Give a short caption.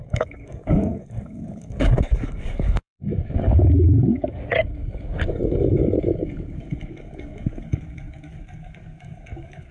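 Underwater sound from a GoPro in its housing during a freedive descent: muffled knocks, clicks and water rushing past the camera.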